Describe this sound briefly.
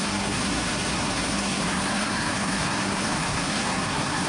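Steady hum of running shop machinery.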